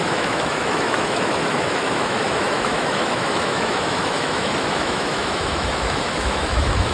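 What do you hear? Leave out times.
Shallow mountain creek rushing steadily over rocks and riffles.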